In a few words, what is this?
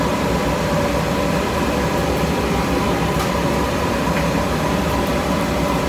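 kitchen fan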